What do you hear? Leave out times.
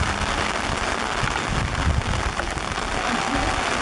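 Steady rain falling on a paved street and its puddles.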